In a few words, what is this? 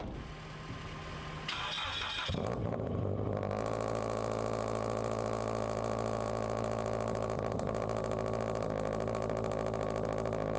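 car engine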